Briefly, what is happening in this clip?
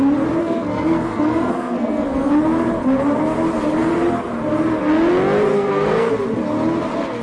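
BMW M3 (E92) V8 engine revving hard while the car drifts in circles, the revs rising and falling constantly.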